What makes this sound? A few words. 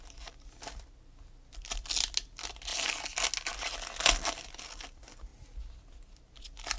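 card pack wrapper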